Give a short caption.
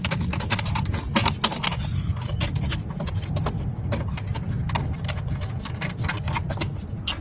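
Ratchet wrench clicking and hand tools clinking on sheet metal as bolts and screws on a rooftop unit's blower motor mounting are loosened, over a steady low rumble.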